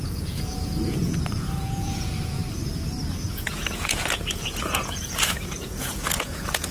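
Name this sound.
foil trays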